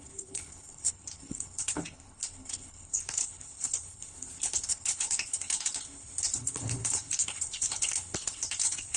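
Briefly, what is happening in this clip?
Mustard seeds crackling in hot oil.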